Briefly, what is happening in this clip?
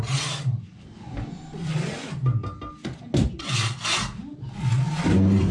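Steel bricklaying trowels scraping mortar on boards and concrete blocks: a series of short scrapes.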